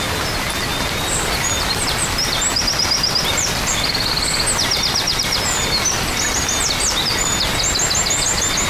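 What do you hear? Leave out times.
Steady rain hiss with songbirds calling over it.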